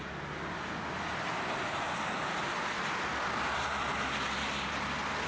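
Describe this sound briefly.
Jet airliner engine noise, with wind rumbling on the microphone.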